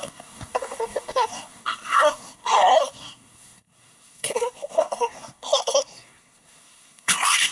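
Bursts of human laughter and babbling voice sounds, in three spells with short quiet gaps between them.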